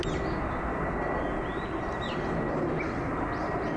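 Steady outdoor background rumble with faint bird chirps, broken by a single sharp click shortly after the start.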